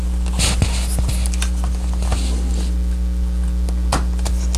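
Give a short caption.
Scattered small plastic and metal clicks and taps as a laptop battery pack is handled and seated in the chassis, over a steady low hum.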